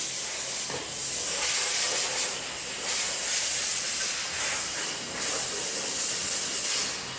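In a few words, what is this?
packaging machine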